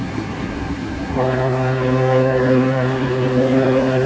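A ship's horn sounds one steady, deep blast of about three seconds, starting a little over a second in, over a low steady rumble.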